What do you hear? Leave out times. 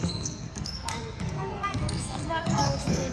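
A basketball bouncing on a hardwood gym floor during a game, with players and spectators shouting over it in a large gymnasium.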